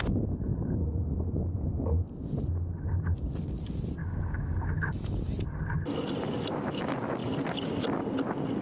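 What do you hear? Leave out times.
Wind buffeting the microphone over water rushing and splashing along the hull of a small wooden lug-rigged sailboat under sail in a fresh breeze.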